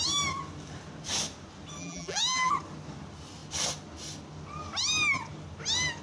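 Small kitten meowing: four thin, high-pitched calls, the second sliding up before it holds, with short breathy sounds in between.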